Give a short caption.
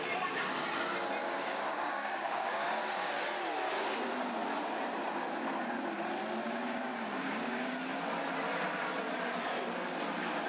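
A pack of 410 winged sprint cars racing on a dirt oval, many methanol-burning V8 engines running hard together at high revs, their pitch wavering up and down as they go through the turns.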